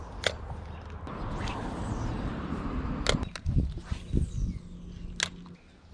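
A spinning rod and reel being cast: sharp clicks from the reel and a swish of the rod through the cast.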